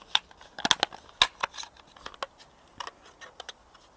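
Plastic lid of a Hydria fountain's rechargeable battery pack being worked and pressed onto its housing: a string of sharp plastic clicks and knocks, the two loudest close together about a second in.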